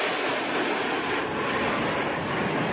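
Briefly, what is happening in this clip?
Jet engine noise from USAF Thunderbirds F-16 Fighting Falcons flying past in formation.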